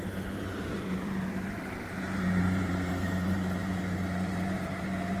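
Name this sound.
engine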